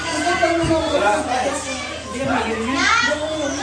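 Several voices of adults and children talking over one another at the same time; no single speaker stands out.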